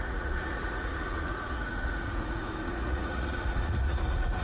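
Steady hum and whine of running machinery in a yacht's engine room, several fixed tones over a low rumble. The rumble grows louder and more uneven about four seconds in.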